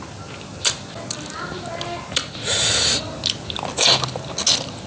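Close-up mouth sounds of eating curried fish head by hand: a few sharp lip smacks and a short slurping suck as meat and sauce are sucked off the bones.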